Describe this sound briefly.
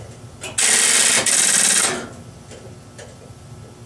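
Western Electric step-by-step (Strowger) line finder switches at work.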